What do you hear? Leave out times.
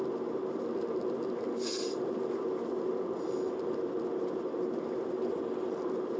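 Road and engine noise inside a moving car's cabin, growing louder as the car picks up speed.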